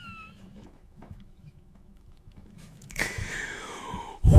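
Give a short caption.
A man laughing uncontrollably in wheezing, high squeals that break off into a quiet gasping pause.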